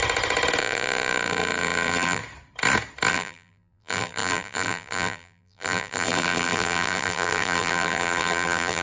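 Bosch GBH 18V-26 D cordless brushless rotary hammer hammer-drilling a masonry bit into a reddish clay slab. It starts with a steady run of rapid hammer blows, then gives a series of short trigger bursts, then another steady run that stops suddenly at the end.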